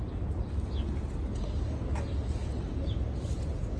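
Steady low outdoor rumble with a few short, faint bird chirps scattered through it.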